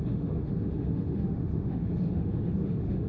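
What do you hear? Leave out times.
Steady drone of a jet airliner's engines and airflow heard from inside the passenger cabin in flight: an even, deep rumble that does not change.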